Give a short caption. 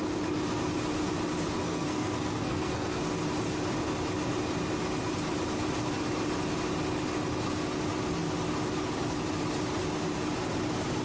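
Wohlenberg 137 paper cutting line running.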